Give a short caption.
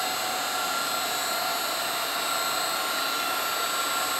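Electric gear motors of a Paul O. Abbe industrial machine running with a steady whine.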